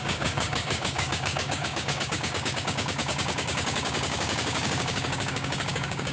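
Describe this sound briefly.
Log band sawmill running on a teak log.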